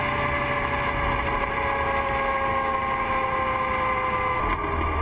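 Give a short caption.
Motorcycle engine and wind noise at highway speed, heard from a camera on the bike, with the engine note falling slowly as it decelerates.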